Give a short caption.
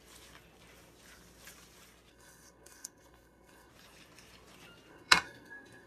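Silicone spatula mixing creamed butter in a stainless steel bowl: faint soft scraping and rubbing strokes.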